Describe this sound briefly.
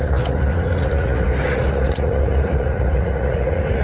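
Steady low rumble of a car heard from inside the cabin, engine and road noise.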